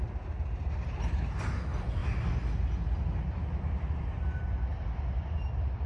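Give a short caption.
Freight train of GE ES44AC diesel locomotives and covered hopper cars rolling past with a steady low rumble.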